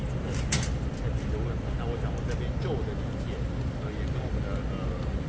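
Steady low rumble of a motor vehicle engine running close by, with faint, indistinct voices in the background and one sharp click about half a second in.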